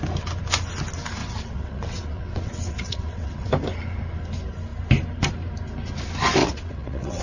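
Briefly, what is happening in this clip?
Paper handling.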